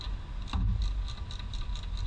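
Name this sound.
hand tools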